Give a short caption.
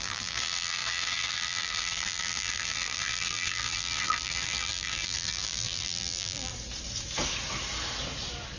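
Vegetables frying in a skillet on a gas stove, sizzling steadily.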